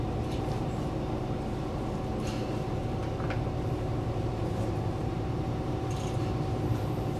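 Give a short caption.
Inside a diesel railcar running slowly as it draws into a station and comes to a stop: a steady engine and running hum with a few held tones, and occasional clicks from the wheels and car body.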